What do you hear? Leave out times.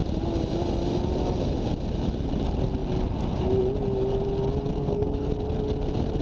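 Mazda MX-5 Miata (ND) four-cylinder engine under hard driving, its pitch rising several times as it accelerates and dropping as it lifts for the cones, over heavy wind buffeting on an outside-mounted microphone.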